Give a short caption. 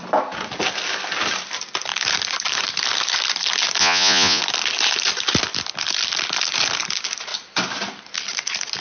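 Clear plastic sleeve and foil wrapper of a Pokémon booster pack crinkling and tearing as they are pulled open by hand.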